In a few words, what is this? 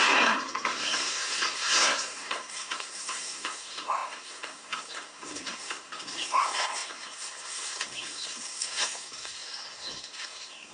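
cloth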